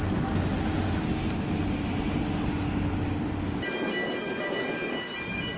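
A ship's deep horn sounding one long, steady blast that cuts off about four seconds in. Higher-pitched horn tones then sound in broken stretches, part of a harbour salute.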